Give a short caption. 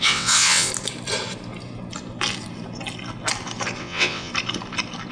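Close-miked eating: chewing and crunching of steamed egg and seasoned laver, with many short clicks of a spoon against an earthenware pot, in scattered bursts.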